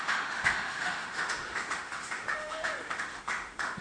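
A small congregation clapping in scattered, irregular claps, with a few voices calling out among them.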